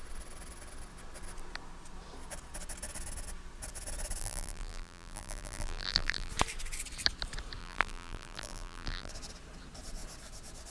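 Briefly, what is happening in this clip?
Pencil scratching and shading on drawing paper, picked up close by a clip-on microphone worn at the drawing wrist, with a low rumble from the mic rubbing and a few sharp taps.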